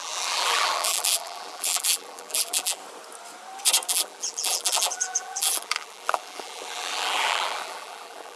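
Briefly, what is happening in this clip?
Scattered sharp clicks and clatter of hand work on a vehicle's rear differential, over a faint steady hum.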